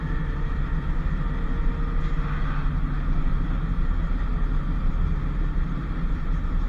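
Historic tram, a motor car pulling a trailer, running along its rails with a steady low rumble of wheels and running gear.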